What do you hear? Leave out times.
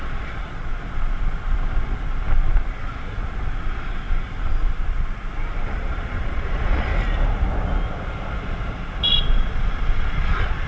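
Aprilia SR 125 scooter riding through city traffic: a steady low rumble of engine and road noise.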